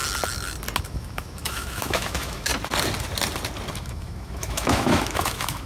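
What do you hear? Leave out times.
Irregular splashing and crackling of water as an American alligator thrashes in the shallows with a snatched hooked fish.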